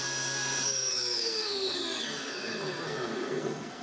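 Spindle of a Sharnoa HPM 30 vertical machining center running with a high whine at its top speed of 8,000 rpm, then stopping: about a second in, the whine begins falling steadily in pitch as the spindle spins down, leaving the machine's steady hum.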